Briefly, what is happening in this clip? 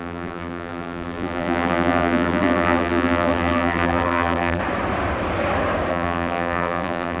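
Boeing 787-8 Dreamliner's jet engines at take-off power.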